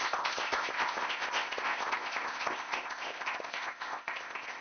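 Lecture-hall audience applauding at the end of a talk, many hands clapping; the applause thins out near the end.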